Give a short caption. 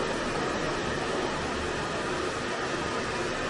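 Handheld hair dryer running steadily, blowing air over a freshly bathed dog's coat to dry it.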